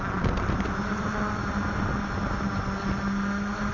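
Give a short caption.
DJI F450 quadcopter's four motors and propellers droning steadily, recorded close up from a camera on the frame, the pitch shifting a little with throttle.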